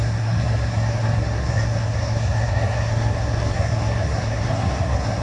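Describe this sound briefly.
BNSF diesel freight locomotives running past at close range: a steady low engine drone that grows louder as the lead units come up, with wheel and rail noise.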